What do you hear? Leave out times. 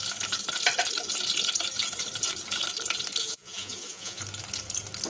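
Halved garlic cloves sizzling and crackling in hot oil in an aluminium pot.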